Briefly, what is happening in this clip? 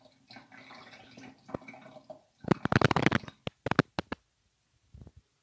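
Water poured from a plastic jug into the fill opening of a De'Longhi tabletop dishwasher's water tank, gushing and gurgling, with clunks of the plastic jug.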